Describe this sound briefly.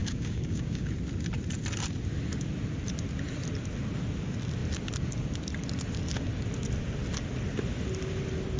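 Mussel shells clicking and crackling as clusters are pried off a rock by gloved hands and dropped into a bucket, in many short irregular clicks over a steady low rumble.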